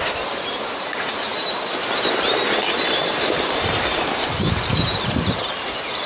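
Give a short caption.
Small birds singing: rapid runs of high chirps and short trills.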